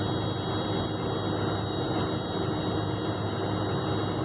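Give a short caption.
Steady drone of a vehicle travelling at speed, heard from inside: engine and road noise with a thin, steady high whine over it, unbroken throughout.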